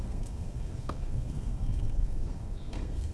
Manning Rd SW, Marietta, GA 30060 Marietta, GA, USA - Laurel Park - Tennis Lesson
A lesson in one of the tennis courts of Laurel Park. The recording was taken from a distance on a bench. Other sounds not related to the lesson can be heard from the surrounding area, such as from traffic, birds, and other sources that are more difficult to identify.
[Tascam Dr-100mkiii & Primo EM272 omni mics)